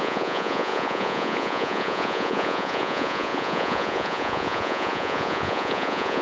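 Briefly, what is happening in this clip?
Shallow rocky stream running fast over stones.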